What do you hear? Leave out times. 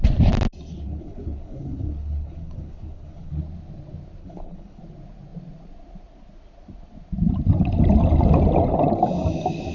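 Scuba regulator exhaust heard underwater.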